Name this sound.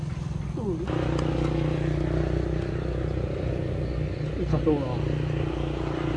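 engine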